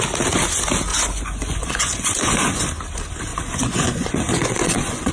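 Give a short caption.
A dog biting and tearing at a cardboard box and its white polystyrene foam lining: irregular crunching, crackling and ripping.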